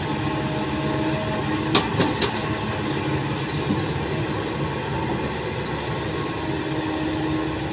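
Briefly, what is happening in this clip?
Kobelco SK200 hydraulic excavator's diesel engine running steadily under work, with a few short knocks.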